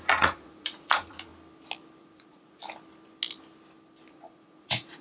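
Light, scattered clicks and taps of diamond-painting coasters being handled: lifted out of a wire coaster stand and moved about on a table, with one louder knock near the end.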